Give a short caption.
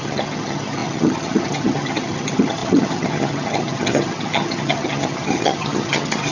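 Shetland sheepdog licking out a glass measuring cup: faint, irregular clicks and smacks of tongue and teeth against the glass.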